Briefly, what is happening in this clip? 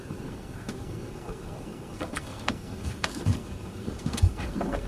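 Knocks and bumps of fishing gear against the boat as a landing net and rods are handled during a fish fight. A few light clicks come first.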